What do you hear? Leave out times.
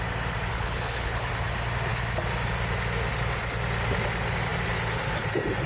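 Heavy semi truck's diesel engine running at low speed with a steady, deep, even hum as it slowly pulls a lowboy trailer loaded with a steam locomotive.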